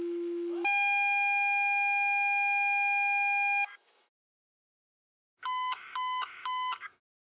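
Two-tone sequential fire dispatch alert tones paging the station to a call: a lower steady tone for about a second, then a higher tone held for about three seconds. After a short pause come three short, higher beeps.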